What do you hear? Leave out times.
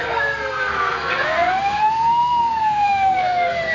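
Several fire engine sirens sounding at once, overlapping slow rises and falls in pitch mixed with faster warbling.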